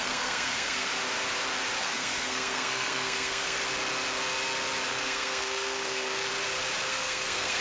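Heavy earth-moving machinery engine running steadily, a held drone of several steady tones, under a loud, even hiss from the old film soundtrack.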